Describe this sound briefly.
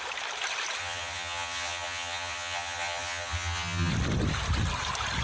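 Shallow stream running and trickling over stones, a steady rush of water.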